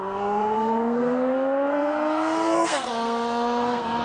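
Single-cylinder engine of a Yamaha Raptor 700 quad accelerating, its pitch rising steadily for about three seconds, then dipping briefly with a click and holding steady.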